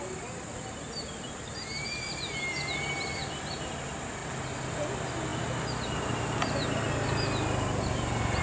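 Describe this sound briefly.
Insects trilling steadily, with short bird chirps and a low rumble that grows louder.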